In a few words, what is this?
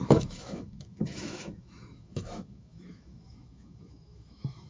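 rubbing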